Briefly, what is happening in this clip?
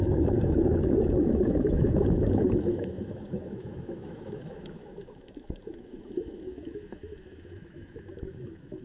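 Underwater, a scuba regulator's exhaust bubbles rush out in three long bursts, one for each breath the diver exhales. Between the bursts there are quieter scattered clicks.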